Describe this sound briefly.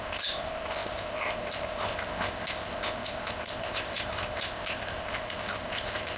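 Close-up sounds of a person chewing and biting mouthfuls of rice, fried bitter gourd and chicken eaten by hand: wet mouth sounds with scattered sharp crunchy clicks, over a steady low hum.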